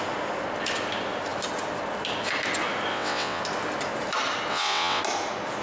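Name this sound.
metal plate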